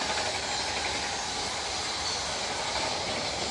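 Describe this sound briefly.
Freight wagons rolling past on the rails with a steady rumbling wheel noise.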